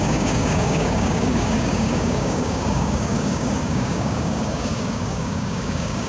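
Loud, steady low rumbling noise, without clear separate strokes.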